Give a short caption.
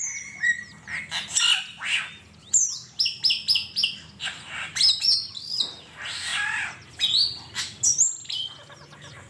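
Cucak keling bird singing a busy, varied string of chirps, whistles and harsh squawks, with the calls following one another almost without a break.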